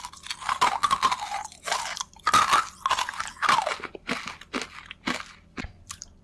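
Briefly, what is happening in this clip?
Pink rock candy (crystallised sugar on a stick) bitten and crunched close to the microphone.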